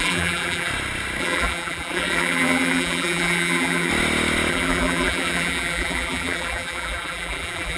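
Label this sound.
ATV engine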